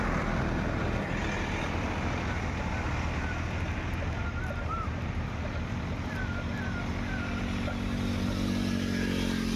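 Steady noise of road traffic passing close by. An engine's hum grows louder and rises in pitch near the end as a vehicle approaches.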